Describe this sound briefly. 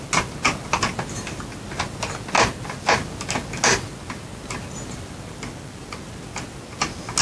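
Irregular small clicks and metallic taps of a screwdriver on the screws of a finned CPU heatsink being fitted to a server motherboard, coming in clusters.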